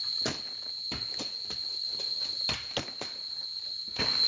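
A steady high-pitched insect drone with a run of sharp, irregular knocks of tools striking wood, about two a second.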